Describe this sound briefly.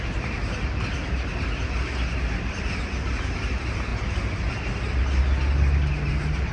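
Steady outdoor ambience: a continuous low rumble and hiss of street traffic, with no distinct events.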